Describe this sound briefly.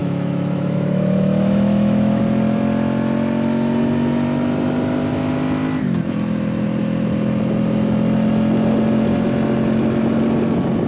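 Honda VFR800X Crossrunner's V4 engine under way.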